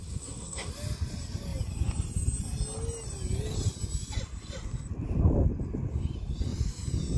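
Wind gusting on the microphone, a low uneven rumble that swells about five and a half seconds in, over the faint drone of a small radio-controlled plane's motor and propeller flying overhead.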